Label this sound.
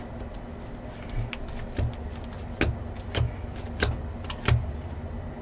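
trading cards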